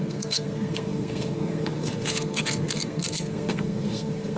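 Steel trowel scraping and tapping stiff repair mortar as it is packed into a hole in a concrete block wall: a series of short, sharp scrapes, thickest in the middle, over a steady low hum.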